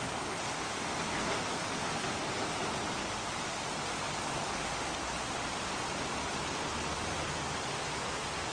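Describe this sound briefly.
Arching fountain jets splashing into a pool, a steady rush of water.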